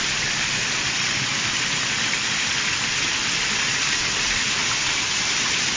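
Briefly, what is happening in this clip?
Steady, even hiss of forest ambience.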